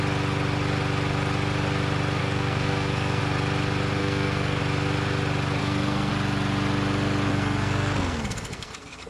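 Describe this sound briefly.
Yard Machines MTD push mower's single-cylinder Briggs & Stratton 550EX auto-choke engine, running after a pull start.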